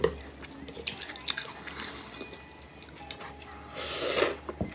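Close-up eating sounds of spaghetti: a fork clicks against a ceramic plate at the start, followed by soft chewing, and a louder burst of eating noise about four seconds in as a forkful of pasta is lifted to the mouth.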